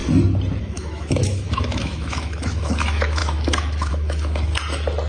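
A dog chewing food taken from a hand, with many quick wet clicks and lip smacks over a low steady hum.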